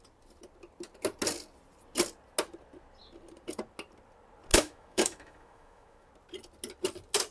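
Plastic clicks and snaps from an HP LaserJet Tank 1502's plastic covers and latches being worked with a flat screwdriver: about ten sharp, irregular clicks, the loudest a little under four and a half seconds in.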